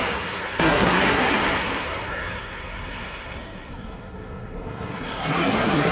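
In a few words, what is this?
waves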